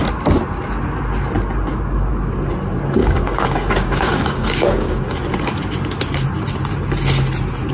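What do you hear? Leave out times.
Cardboard box flaps and card inserts being opened, folded and slid by hand: light rustling and scraping with scattered sharp taps and clicks of card, a few louder snaps among them.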